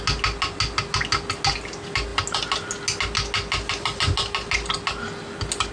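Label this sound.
stirring stick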